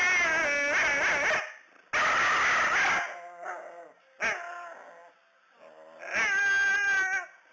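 Staffordshire bull terrier 'talking': a run of loud, drawn-out vocalizations whose pitch rises and falls. There are about five bouts with short pauses between them, and the last one slides downward.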